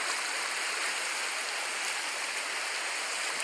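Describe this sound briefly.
Shallow rocky stream rushing over stones below a small waterfall.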